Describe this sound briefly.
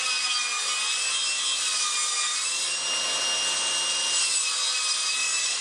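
Table saw ripping a long redwood board lengthwise to straighten its warped edge. The saw runs steadily under load with a high whine that wavers slightly in pitch as the board is fed through.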